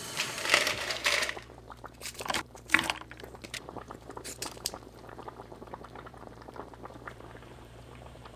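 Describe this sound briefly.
Kitchen cooking sounds at the stove.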